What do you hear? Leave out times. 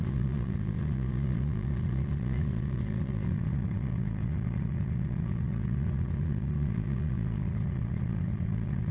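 Demolition derby car's engine running steadily, heard close up from a camera inside the car. It holds a deep, even drone with little change in pitch.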